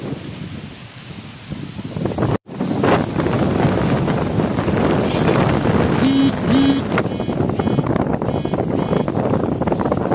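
Wind buffeting the microphone, a loud rough rumbling noise that cuts out for an instant a little over two seconds in and then carries on. Two short, steady pitched notes sound a little past the middle.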